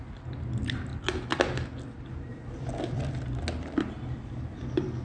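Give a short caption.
Biting and chewing a chunk of white edible clay: sharp, dry crunches at uneven intervals, about eight in all, over a faint low hum.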